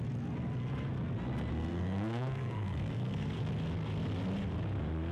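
Engines of stock front-wheel-drive demolition derby cars running loudly and revving as the cars accelerate. The pitch climbs at about two seconds in and again near the end.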